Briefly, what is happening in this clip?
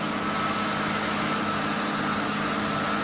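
1994 Ingersoll-Rand T3W drill rig's engine running steadily.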